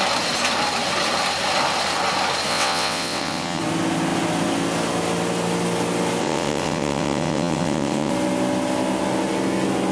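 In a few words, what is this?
outboard motor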